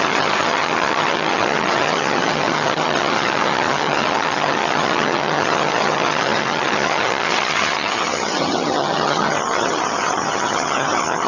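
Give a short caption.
Steady rushing noise of F/A-18 Super Hornet jet engines turning on an aircraft carrier's flight deck.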